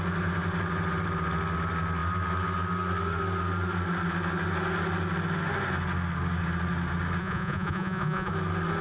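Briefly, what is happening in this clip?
DJI Phantom quadcopter's motors and propellers buzzing steadily in flight, picked up by the GoPro mounted on the drone.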